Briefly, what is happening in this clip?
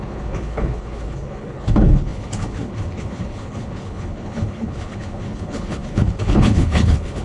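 Kitchen tap running into a stainless steel sink as a plastic dish drying rack is rinsed under it, with scattered knocks and clatters of plastic against the sink.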